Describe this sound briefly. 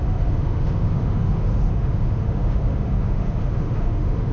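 Inside the cab of a 2016 Kenworth T680 semi truck cruising at steady speed: the Paccar MX-13 diesel running evenly under a steady low rumble of road noise.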